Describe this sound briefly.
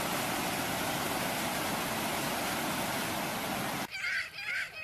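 Whitewater river rapids rushing, a steady loud wash of water.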